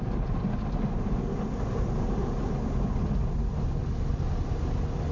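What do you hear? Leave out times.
Automatic car wash heard from inside the car's cabin: a steady, muffled rumble of water spray and wash machinery against the body.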